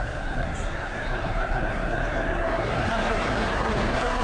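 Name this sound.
wind and waves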